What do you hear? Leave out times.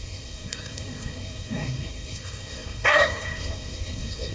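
A dog barking.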